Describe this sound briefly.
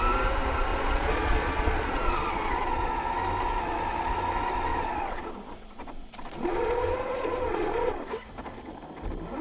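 Traxxas X-Maxx RC monster truck's brushless electric motor and gear drivetrain whining, rising and falling in pitch as the throttle is worked, over a low rumble from the truck bouncing across rough ground.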